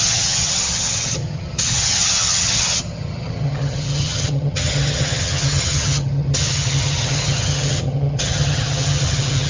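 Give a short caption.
Black Widow HTE gravity-feed spray gun hissing as compressed air atomises single-stage urethane paint onto a boat hull.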